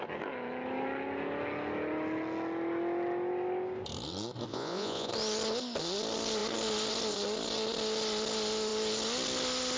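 Turbocharged Honda S2000 race car's engine revving as it rolls off, then held at steady high revs in a tyre-spinning burnout from about three and a half seconds in, with a loud hiss of spinning tyres over the engine note. The revs step up slightly late on, then drop away near the end.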